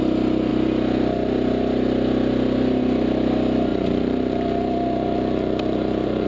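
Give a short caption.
Small gasoline engine of a 20-ton Powerhorse horizontal log splitter running steadily, its note shifting a little now and then.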